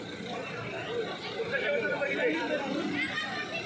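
Background chatter: several people's voices talking, not close to the microphone.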